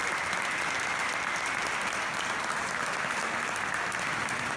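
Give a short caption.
Audience giving an ovation: many people clapping together in steady, dense applause.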